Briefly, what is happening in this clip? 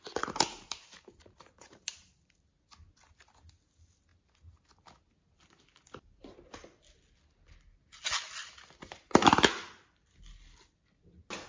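Small plastic craft containers being handled over a glass mixing bowl: an irregular run of clicks, crinkles and rustles as pink clay is pushed out of its square tub and a tray of glitter flakes is tipped.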